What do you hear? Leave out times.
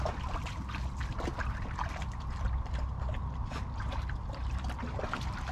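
Dogs wading through a shallow creek: water sloshing and splashing around their legs in a string of small irregular splashes, over the trickle of the stream.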